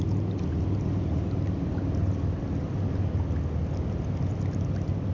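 Steady low rush of river current, with wind on the microphone.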